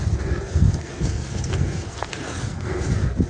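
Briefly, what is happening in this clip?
Wind buffeting the microphone, a steady low rumble, with a walker's footsteps through tall meadow grass heard as scattered soft thumps.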